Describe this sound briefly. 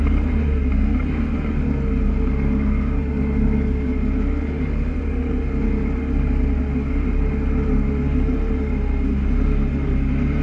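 Polaris ATV engine running steadily under way, its pitch wavering slightly up and down.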